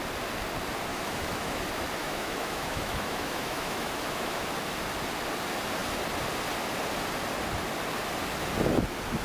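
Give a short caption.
Sea surf breaking and washing up a sandy beach, a steady rushing noise.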